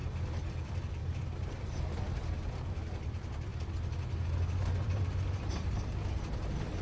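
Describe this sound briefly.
Sports car driving, its engine a steady, deep low rumble.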